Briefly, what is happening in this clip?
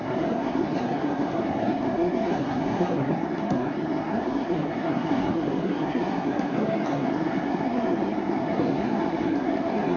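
Passenger train running, heard from inside the carriage: a steady rumble of wheels on the rails with a thin steady whine over it and a few light clicks.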